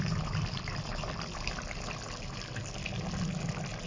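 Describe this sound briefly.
Chicken pochero stew simmering in a pan, its sauce bubbling steadily.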